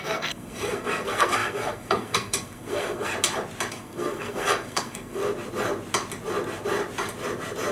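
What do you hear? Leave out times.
A jeweller's needle file rasping in repeated short strokes on the metal setting of a jade pendant.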